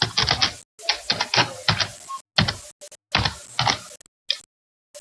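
Keystrokes on a computer keyboard, typed in short irregular bursts as an equation is entered.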